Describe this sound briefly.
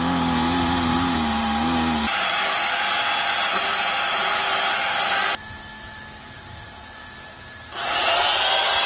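Chainsaws running at full throttle, cutting into large blocks of wood with a steady high whine.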